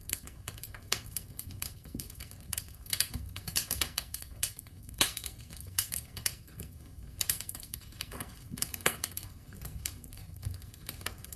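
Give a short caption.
Wood fire crackling, with irregular sharp pops and snaps throughout over a low steady rumble.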